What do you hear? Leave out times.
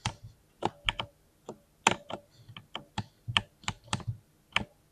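Keys of a 60% mechanical keyboard pressed one by one with a single finger.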